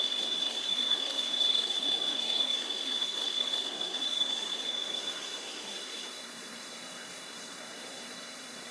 Parque da Cantareira - Núcleo do Engordador - Trilha da Cachoeira - ii
register of activity